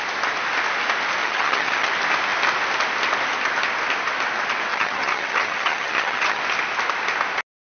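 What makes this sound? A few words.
applause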